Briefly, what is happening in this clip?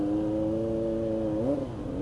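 Kawasaki ZX-25R's 249 cc inline-four engine running under way with the throttle held fairly steady.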